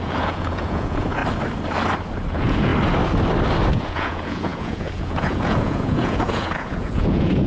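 Wind buffeting the microphone over the hiss and scrape of edges sliding across packed snow on a downhill run. The noise swells louder about three seconds in and again near the end as the rider turns.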